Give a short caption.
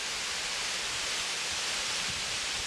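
Waterfall with several cascades rushing steadily down a rock cliff.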